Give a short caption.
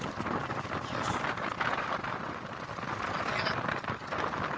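Steady rushing noise of a motorcycle ride on a gravel road: wind on the microphone mixed with the engine and tyres on gravel, swelling and dipping in level.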